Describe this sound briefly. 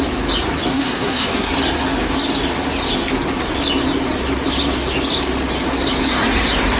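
Steady rain falling, with small birds chirping over it.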